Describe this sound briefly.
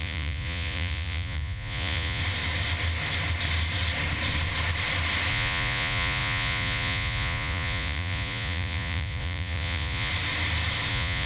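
A Mini car driving at speed: steady engine and wind noise on the bonnet-mounted camera.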